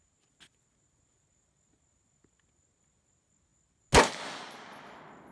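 A single rifle shot from an AR-15 with a 20-inch .223 Wylde barrel and a Seekins Precision muzzle brake, about three and a half seconds in. The sharp report echoes and dies away over the next two seconds.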